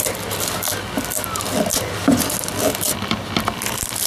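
Foam-bead slime being scraped up with a plastic spatula and kneaded by hand: faint, scattered sticky clicks and crackles.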